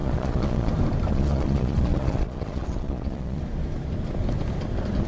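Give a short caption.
A bus driving along a gravel track, heard from inside the cabin: the engine and road noise make a steady low rumble.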